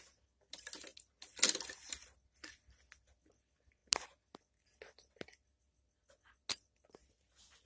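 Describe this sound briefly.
Cloth rustling and scattered small clicks and taps as the blouse fabric is handled and smoothed by hand, in short irregular spells with quiet gaps between.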